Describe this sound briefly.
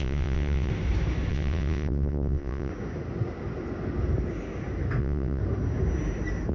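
R160A/B subway train with Alstom propulsion running with a continuous rumble of wheels on rail.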